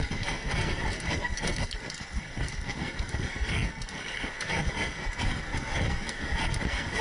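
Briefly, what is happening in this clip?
Mountain bike riding over a rough dirt trail: steady rattling and knocking from the bumps, with wind noise on the microphone.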